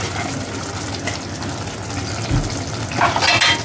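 Curry gravy simmering in a frying pan, a steady faint bubbling sizzle. About three seconds in, a brief clatter of kitchen utensils.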